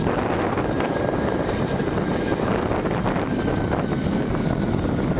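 Zipline trolley running fast along the steel cable: a steady whirring rush with a thin high whine that drops slightly in pitch now and then, over heavy wind on the microphone.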